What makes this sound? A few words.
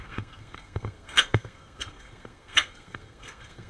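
stationary engine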